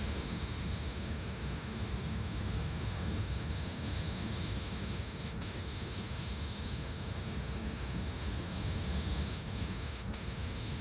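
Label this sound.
spray gun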